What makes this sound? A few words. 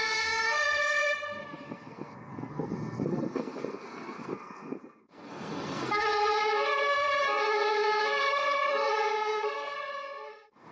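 fire engine siren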